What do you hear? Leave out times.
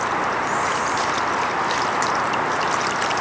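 Steady rushing, sloshing water noise.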